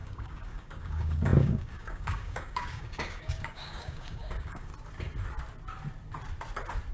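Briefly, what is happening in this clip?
Table tennis balls clicking off paddles and tables in casual rallies: a quick run of short, sharp ticks, with more from neighbouring tables.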